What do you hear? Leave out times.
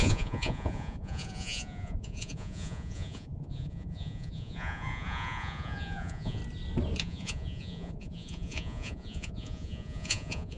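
A rooster crowing repeatedly, about six calls spread through the stretch, each ending in a falling tone.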